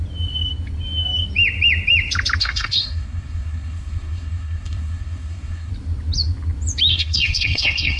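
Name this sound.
songbird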